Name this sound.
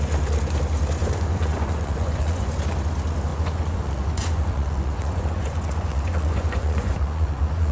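fire engine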